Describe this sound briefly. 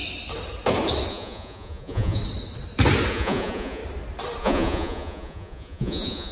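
Doubles squash rally.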